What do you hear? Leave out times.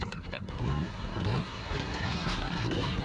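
Trials motorcycle engines revving in short blips, the pitch rising and falling again and again as the bikes are ridden up and over rock steps.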